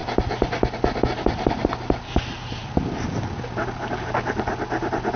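Colored pencil shading back and forth on drawing-pad paper, in regular scratchy strokes about four a second, turning softer about two seconds in. The pencil's tip is worn flat.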